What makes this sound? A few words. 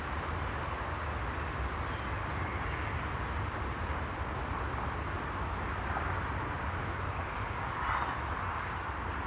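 bird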